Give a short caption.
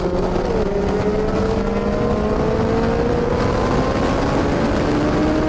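2021 Suzuki Hayabusa's 1340 cc inline-four with a Racefit exhaust, heard from the rider's seat, accelerating hard with its pitch rising steadily.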